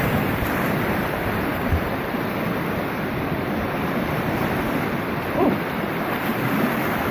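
Fast river water rushing steadily, with a loud splash at the start as a man dives in to swim.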